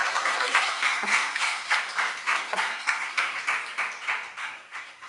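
Small audience applauding, the claps thinning out and dying away near the end.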